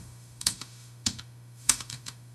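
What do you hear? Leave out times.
Computer keyboard keys pressed one at a time: about six sharp, separate key presses with pauses between them, over a steady low hum.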